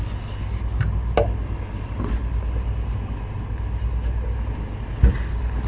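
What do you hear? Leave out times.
Small plastic sample cups and lids handled on a stainless-steel lab bench.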